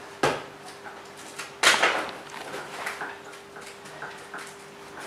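Hands working inside a cardboard box: packaging rustles and small ticks, with two sharp knocks, the louder one about one and a half seconds in. A faint steady hum runs underneath.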